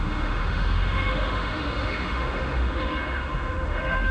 Südostviertel, Essen, Deutschland - essen, michael church, bells
An der Michael Kirche. Der Klang der 12 Uhr Glocken. Echos von den Häuserwänden und Strassenverkehr.
At the Michael church. The sound of the 12 o clock bells. Echoes from the walls of the other houses and street traffic.
Projekt - Stadtklang//: Hörorte - topographic field recordings and social ambiences
Essen, Germany, 26 April, 12:00